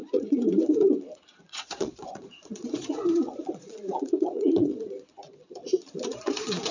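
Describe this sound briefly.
Racing pigeons cooing almost without a break, the low throaty coos of several birds overlapping and pulsing. A few brief rustling knocks cut in, the sharpest late on.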